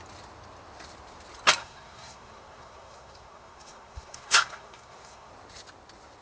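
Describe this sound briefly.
Split wood kindling and bark pieces set down on bare earth to build a fire lay.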